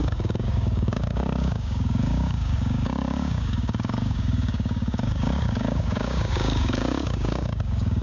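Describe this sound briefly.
Suzuki DR-Z400 supermoto's single-cylinder four-stroke engine revving up and down as the bike is ridden and slid around, through an exhaust with its baffle and spark arrester removed.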